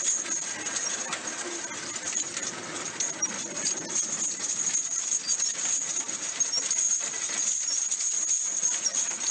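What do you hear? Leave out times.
A two-horse team pulling a sleigh over snow: a steady, loud hiss and scrape of runners and hooves in snow, with many small clicks and knocks from the harness and rig.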